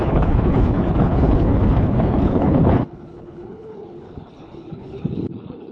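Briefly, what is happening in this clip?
Roar of a wooden roller coaster train running on its track, heard from a rider's seat with wind rushing over the microphone.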